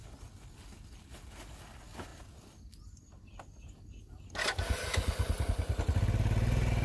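Small step-through motorbike engine, running low at first, then revved up sharply about halfway through and held at high revs.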